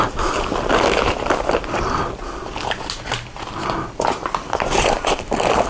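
Crinkling and rustling of a white insulating meal-kit box liner being handled and pulled about, in irregular bursts with small clicks.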